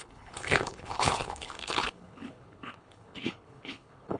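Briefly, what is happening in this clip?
Plastic cookie wrapper crinkling loudly as it is handled.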